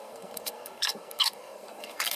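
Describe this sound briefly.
A run of about a dozen short, high-pitched squeaks, each sliding down in pitch, at irregular spacing.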